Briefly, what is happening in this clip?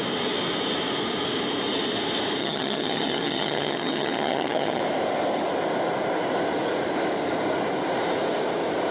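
New York City subway train running through the station on the express track at speed: a loud, steady rumble and wheel clatter.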